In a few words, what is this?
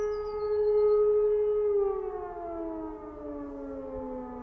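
siren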